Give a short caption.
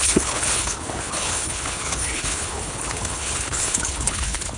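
Footsteps and scuffing on a dirt woodland path from a walker and two dogs on leads, with clicks and rustle from a hand-held phone.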